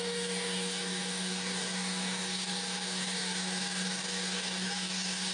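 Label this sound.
band sawmill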